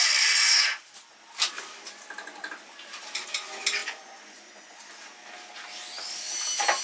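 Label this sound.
angle grinder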